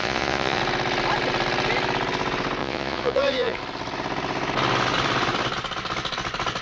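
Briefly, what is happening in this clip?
Small gasoline-engine water pump running steadily at a well.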